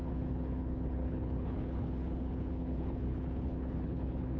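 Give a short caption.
Donzi 18 speedboat's NASCAR V8 engine running at steady speed under way, with a heavy rumble of wind and water.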